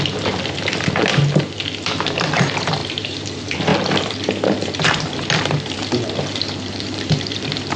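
Hard crayfish leg shells clattering and knocking against each other and the pot as they are dropped in, in irregular clicks, over a steady sizzle of crayfish pieces frying in hot oil.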